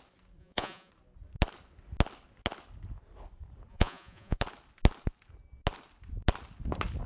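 A string of about a dozen pistol shots at uneven spacing, some close together in pairs and some single, as a handgun is fired rapidly at several targets.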